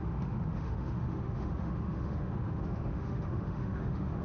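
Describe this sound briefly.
Steady low rumble of engine and airflow noise inside the cabin of an Emirates Airbus A380, broken by three brief dips.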